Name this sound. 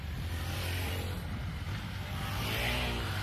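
dirt bike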